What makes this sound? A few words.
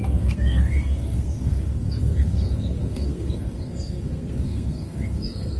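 bird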